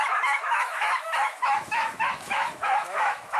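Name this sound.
dog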